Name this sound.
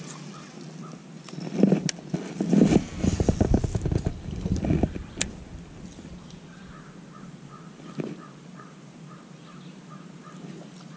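fishing reel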